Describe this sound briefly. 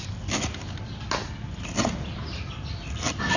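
Kitchen knife chopping stalks on a round wooden chopping board.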